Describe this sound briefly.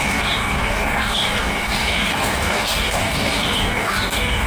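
Adult budgerigars giving faint, scattered short chirps. The owner takes them to be angry at having their nest taken away.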